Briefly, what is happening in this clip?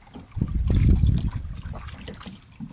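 Small waves lapping and trickling among shoreline rocks.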